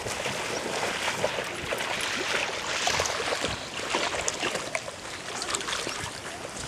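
Dogs splashing into a shallow pond and swimming: a jumble of short splashes over sloshing water.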